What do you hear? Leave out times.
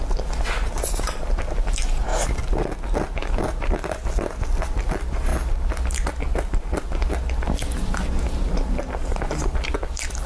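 Close-miked eating sounds: moist chewing and mouth clicks from soft cream-topped cake taken off a spoon, with many short sharp clicks throughout. A steady low hum runs underneath.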